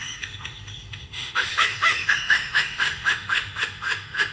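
High-pitched laughter in a quick run of short laughs, about four a second, getting louder about one and a half seconds in.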